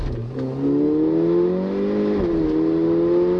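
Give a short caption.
Mercedes-AMG CLA 45's turbocharged four-cylinder engine accelerating hard.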